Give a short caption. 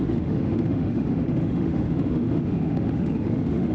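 Boeing 737-800 airliner in the climb after takeoff, heard from inside the passenger cabin: a loud, steady low drone of its CFM56-7B engines and the airflow over the fuselage.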